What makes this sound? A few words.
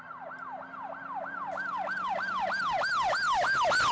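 siren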